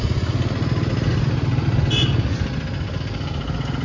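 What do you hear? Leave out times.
Road traffic.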